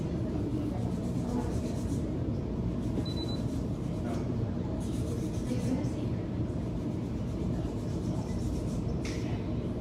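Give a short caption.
Soft scratchy rubbing and a few brief rustles from nitrile-gloved hands working a fine nail-art brush over a client's nail, over a steady low hum.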